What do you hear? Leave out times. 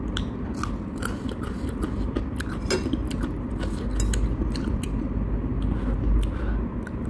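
Close-miked eating: steady chewing and biting with many small crunches and clicks.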